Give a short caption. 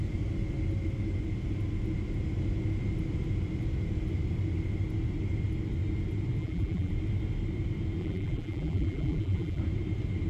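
Steady cabin rumble of a Boeing 777-300ER heard from a window seat beside its GE90 engine during the descent and approach: engine and airflow noise with a faint steady high tone.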